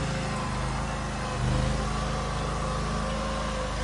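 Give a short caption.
Small engine of a stand-on mini tracked skid steer running at high revs, with sharp metal knocks and clanks from the machine and its bucket.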